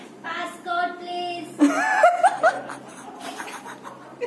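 Voices laughing and exclaiming without clear words, the loudest part a wavering, rising-and-falling exclamation about one and a half seconds in.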